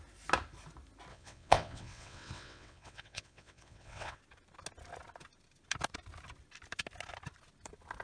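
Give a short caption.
Hard plastic housing of a cordless circular saw being fitted together and handled on a rubber mat: irregular clicks, taps and rattles throughout, with a few sharper knocks.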